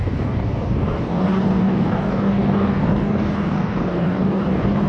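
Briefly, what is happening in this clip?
E-flite Night Timber X's electric motor and propeller droning, heard from the onboard camera with wind rushing over its microphone.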